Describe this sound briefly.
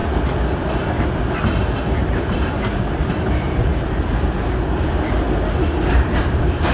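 Train running on the rails.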